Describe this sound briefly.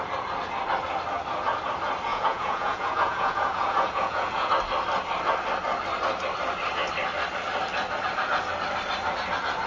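Tinplate toy train running on its track.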